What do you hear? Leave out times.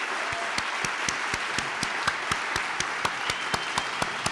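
Large audience applauding steadily.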